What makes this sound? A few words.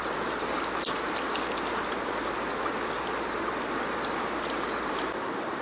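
fish splashing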